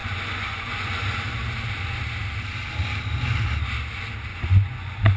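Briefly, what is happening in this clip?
Wind rushing over the camera microphone of a paraglider in flight: a steady low buffeting rumble.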